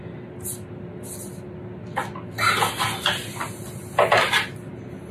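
Paper and a photograph print being handled on a tabletop: a string of short rustles and light knocks, the loudest about four seconds in.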